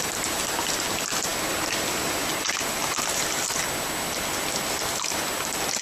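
A whippet crunching popcorn, with short crisp crunches coming in scattered clusters a second or so apart.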